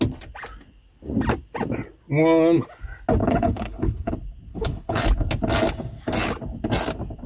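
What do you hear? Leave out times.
Ratchet wrench with a 7 mm socket clicking in quick repeated strokes as the bolts at the top of a Ford F-150's instrument cluster bezel are loosened.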